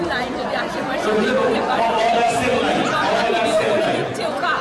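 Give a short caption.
A woman talking close by over the chatter of many people in a large, echoing hall.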